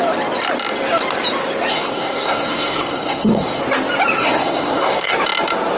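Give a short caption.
A small steel trowel scraping and smoothing wet cement render.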